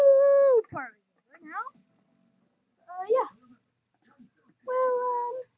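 A child's wordless vocalizing: a held "woo" at the start, then a few short gliding whimper-like squeaks, and another held tone near the end.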